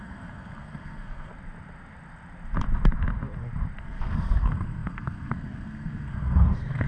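Wind rumbling on a body-worn camera's microphone, with rustling and a few sharp clicks of handling noise that turn suddenly louder about two and a half seconds in as the rod and a caught bluegill are handled.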